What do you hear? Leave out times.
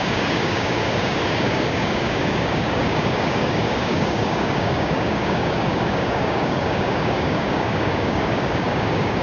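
Ocean surf: a steady, unbroken wash of breaking waves with no single crash standing out.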